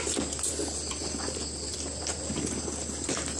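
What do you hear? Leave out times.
Eating sounds: chewing and lip smacks, with scattered small clicks and rustles as rice is eaten by hand off a banana leaf.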